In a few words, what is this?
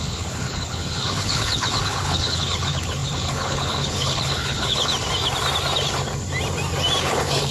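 RC car motor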